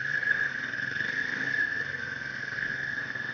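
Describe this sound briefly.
Motorcycle engine running while riding over rough gravel, rising and falling with throttle, with a steady high drone throughout.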